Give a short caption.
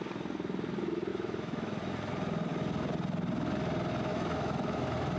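Bell Boeing MV-22 Osprey tiltrotor running on the ground with both proprotors turning in helicopter mode: a loud, steady rotor and turboshaft noise with a rapid beat from the blades.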